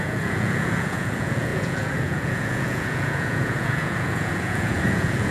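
Steady background noise of a market: a continuous low hum with a hiss over it, unbroken and without distinct events.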